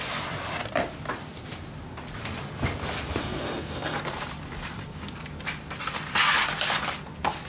Abriendo Libro y Pasando Paginas
Opening a book and moving pages recorded with Sennheiser MKH 416 and Zoom F8 as recorder.